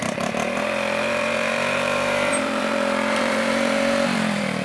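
Small motorcycle engine running at steady speed as the bike comes up and passes close by. Its pitch drops about four seconds in as it goes past, and the sound fades away near the end.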